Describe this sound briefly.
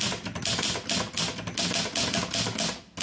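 Litton Royal 203 manual portable typewriter being typed on.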